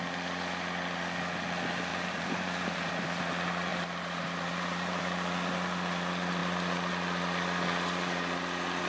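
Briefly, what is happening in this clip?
Massey Ferguson 1200 articulated tractor's six-cylinder diesel engine running steadily under load while pulling a semi-mounted plough through the soil.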